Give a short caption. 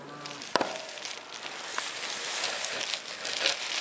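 Straw bedding rustling and crackling in irregular bursts, mixed with handling noise from a handheld camera, during an assisted calving.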